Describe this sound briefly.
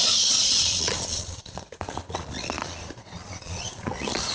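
Electric RC truck's motor and drivetrain whining as it drives over grass, the sound swelling and fading several times as the truck comes close and moves away.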